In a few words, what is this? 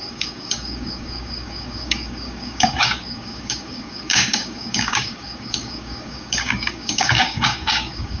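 computer mouse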